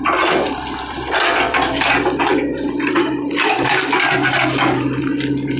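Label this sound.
footsteps in water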